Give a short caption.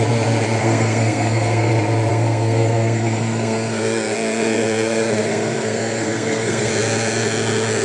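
Handheld pulse-jet thermal fogging machine running, a loud steady buzzing drone as it pumps out thick fog.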